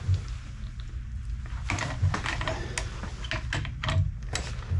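Irregular light clicks and taps of hand tools and fork parts being handled, a few each second, over a low steady hum.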